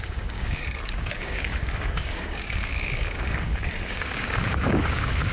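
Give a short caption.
Wind buffeting the microphone over a mountain bike's tyres rolling on a loose gravel trail, with scattered clicks and rattles from stones and the bike.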